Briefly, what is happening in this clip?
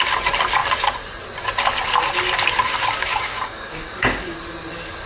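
Wire whisk beating a thin milk and flour mixture in a stainless steel pot.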